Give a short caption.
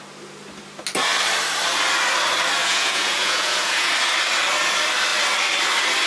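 Steam hissing from the iron of a high-pressure steam generator station as clothes on hangers are steamed vertically.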